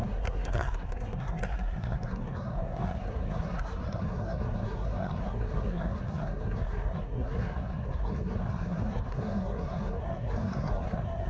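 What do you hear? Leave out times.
Steady, loud wind rush on a bicycle-mounted GoPro's microphone while riding along a road.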